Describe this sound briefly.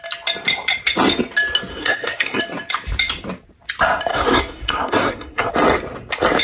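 A person slurping noodles and sauce from a ceramic bowl and chewing, in repeated wet bursts, with chopsticks knocking and scraping against the bowl.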